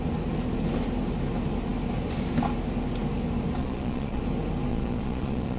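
Car engine idling, heard from inside the cabin: a steady low hum, with a faint click about two seconds in.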